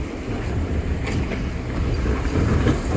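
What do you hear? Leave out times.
Airport moving walkway running, a steady low rumble with a faint rattle of its treads.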